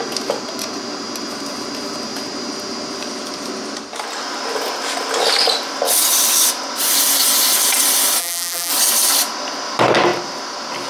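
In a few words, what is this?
aerosol spray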